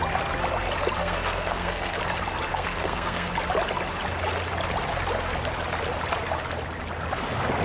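Shallow mountain stream splashing and gurgling over rocks, heard close up as a dense bubbling patter. Near the end the high splashing cuts off and a deeper, louder rushing takes over.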